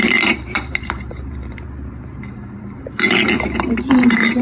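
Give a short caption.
Hard plastic Minion figurines in orange ring bases being handled, knocked together and set down on a wooden floor: two loud clattering bursts with a few lighter clicks.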